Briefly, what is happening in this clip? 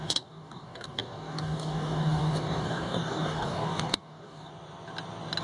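Wrench clicking and clinking against the brass bleeder fittings of a SeaStar hydraulic steering cylinder as the bleed screws are tightened closed, in scattered sharp metallic clicks over a low steady hum.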